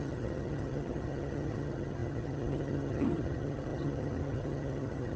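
Skoda Octavia's 2.0 TSI (CZPB) turbocharged four-cylinder petrol engine idling steadily while it warms up after a cold start, coolant at about 50 °C. A brief small noise comes about halfway through.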